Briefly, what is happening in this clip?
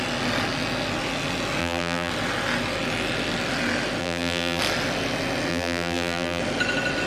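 Electric dog grooming clippers running with a steady buzz as they shave short fur from a dog's neck and chest.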